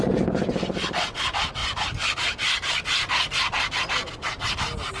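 Hand rubbing back and forth on the surface of a large carved wooden sculpture, about four or five even strokes a second. About a second in, the strokes turn higher and hissier, like sanding.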